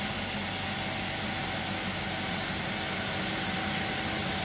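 Johnston street sweeper at work: its engine running steadily under an even, loud hiss of the sweeping gear, with a steady hum beneath.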